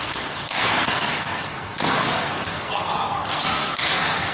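Badminton rackets striking the shuttlecock in a doubles rally: three sharp hits about one and a half to two seconds apart, each ringing on in the echo of a large sports hall.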